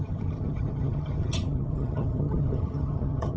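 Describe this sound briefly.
Railway station platform ambience: a steady low rumble with a few sharp clicks.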